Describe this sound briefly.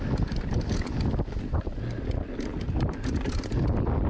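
Electric mountain bike ridden fast downhill, with wind buffeting the microphone over the tyre noise. The frame and components clatter and rattle in dense, irregular knocks over the rough ground.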